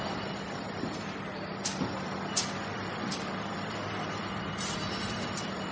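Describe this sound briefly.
Steady vehicle noise with a low hum while driving, broken by frequent sharp clicks and knocks at irregular intervals.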